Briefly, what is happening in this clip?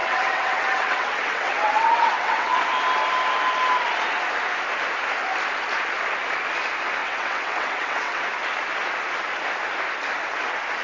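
A large audience applauding steadily.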